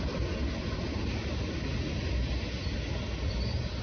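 Freight train cars rolling past on the track, a steady low rumble.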